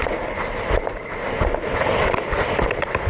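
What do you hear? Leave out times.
Wind rushing over a handlebar-mounted camera's microphone on a fast road-bike descent.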